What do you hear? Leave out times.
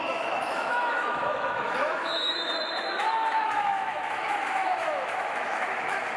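A basketball game in a sports hall: the ball bouncing on the court and sneakers squeaking, under the shouts and chatter of players and spectators echoing in the hall.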